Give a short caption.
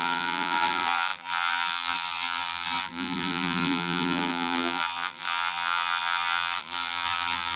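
Wooden disc spinning on a wood lathe while a hand chisel cuts into it: a steady hissing scrape of steel on wood, broken by many short gaps.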